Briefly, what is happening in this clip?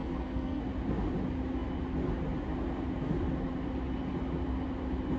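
JR East E231-0 series electric commuter train running at speed, heard from inside the passenger car: wheels and running gear on the rails.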